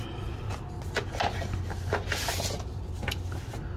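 A paper mailer envelope being opened and a clear plastic sleeve of stickers pulled out: soft paper rustling with a few sharp crinkles of plastic, the loudest about one and a half seconds in.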